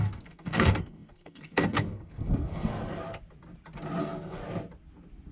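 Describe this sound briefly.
Heavy metal knocks and clunks as a 16 kg BJ 5000 EX automatic handline fishing machine is handled and fitted onto an aluminium pole mount.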